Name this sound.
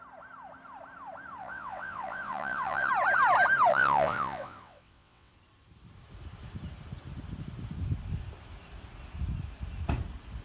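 siren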